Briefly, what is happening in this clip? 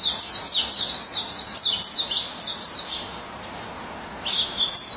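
Birds chirping and singing in repeated short phrases.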